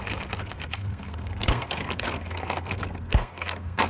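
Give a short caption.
Empty feed bag crinkling and rustling as it is handled and pressed against the wire, with many sharp snaps of a manual staple gun driving T50 staples to fasten it, coming one at a time at uneven intervals.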